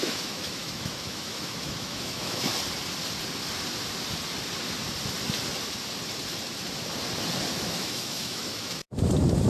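Steady rushing wind noise outdoors. About eight and a half seconds in, after a brief cut, wind buffets the microphone in a louder, low rumble.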